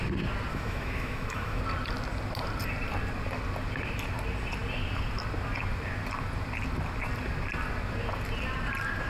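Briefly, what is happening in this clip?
Mouth sounds of someone chewing and biting food, with sharp clicks of a metal fork and spoon tapping and scraping a plastic food container.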